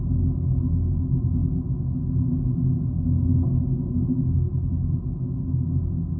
Vilnius, Lithuania, lifts base
Liepkalnis' winters skiing base. Geophone on lift's base
Vilniaus apskritis, Lietuva, 17 October 2020, ~14:00